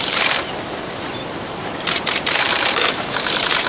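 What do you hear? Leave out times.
A handful of short bursts of crackling rustle.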